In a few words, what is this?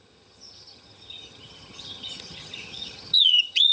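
magpie-robin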